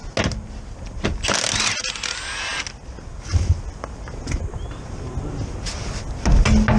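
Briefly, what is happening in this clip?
Scattered clicks and knocks of wheel nuts and tools being handled at a car wheel.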